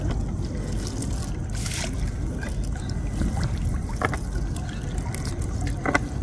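Water trickling and dripping off a gill net being pulled in from the river over a small boat, with a few light knocks.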